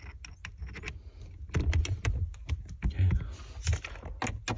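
Scattered clicks, taps and light metallic rattles of a socket on an extension being fitted into a cordless drill and the tool being handled, with a few sharper knocks about two seconds in and near the end. The drill's motor is not running.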